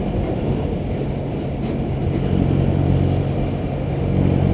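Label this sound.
bus engine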